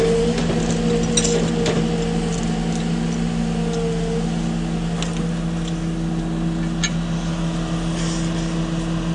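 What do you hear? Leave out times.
Heavy truck's diesel engine running at a steady speed.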